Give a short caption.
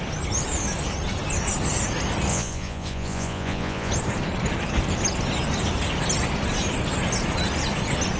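Outdoor ambience: many small birds chirping continually over a steady low background noise.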